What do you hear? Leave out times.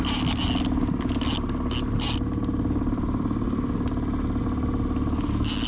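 Outboard motor running steadily at trolling speed, with short bursts of hiss over it several times.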